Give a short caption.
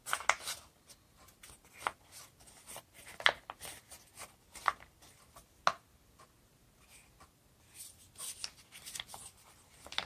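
A sheet of paper being folded and creased by hand into a paper boat: irregular crisp crackles and rustles as the paper is pressed, bent and pulled open into shape.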